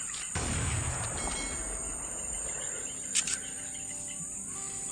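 Steady high-pitched drone of insects in forest, with a loud rustling burst about half a second in that dies away over a second or so, and a single sharp click a little past the middle.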